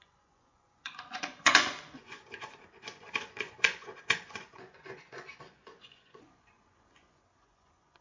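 Metal thumb screw being turned by hand into the metal frame of an antique pedal scroll saw, making a run of metallic scrapes and clicks for about five seconds, the loudest one near the start.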